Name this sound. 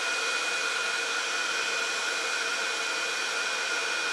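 heat gun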